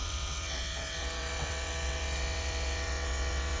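Corded electric dog clipper fitted with a #40 blade, running steadily with an even buzzing hum as it trims the hair from between a dog's paw pads.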